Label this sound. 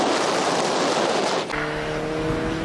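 car tyres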